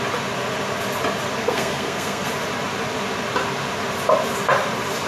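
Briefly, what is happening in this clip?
A spatula scraping and tapping against a metal frying pan as the cooked shrimp are scraped out.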